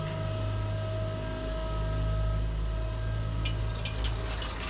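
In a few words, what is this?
bicycle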